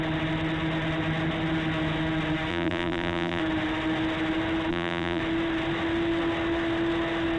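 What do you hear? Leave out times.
Small multirotor drone's electric motors and propellers heard from its onboard camera: a loud, steady buzz whose pitch drifts slightly up and down as the throttle changes in flight.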